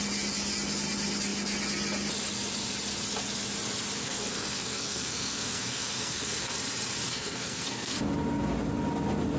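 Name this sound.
dental milling machine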